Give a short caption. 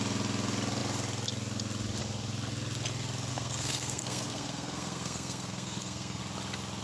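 Small engine running steadily at a constant speed, with a few faint ticks and rustles of vegetation scattered over it.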